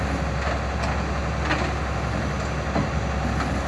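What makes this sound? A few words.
excavator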